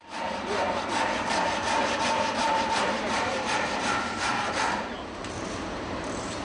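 Hand saw cutting through a small wooden block in quick, even back-and-forth strokes. The sawing stops about five seconds in.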